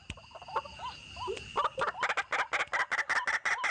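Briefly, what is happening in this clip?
White-breasted waterhen calls.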